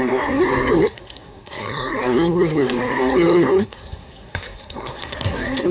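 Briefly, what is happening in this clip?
Tame red fox making its creaking call.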